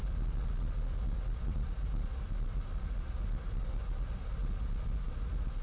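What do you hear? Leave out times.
Loud, steady low rumble of wind buffeting an outdoor nest camera's microphone, with no breaks.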